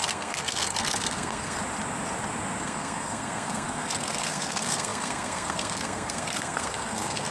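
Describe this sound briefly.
Wood fire crackling.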